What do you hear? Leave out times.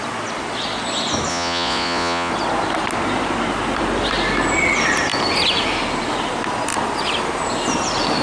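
Small songbirds singing.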